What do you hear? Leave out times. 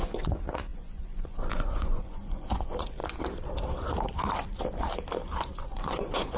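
Biting into a chocolate wafer bar and chewing it: crisp, crackly crunching throughout.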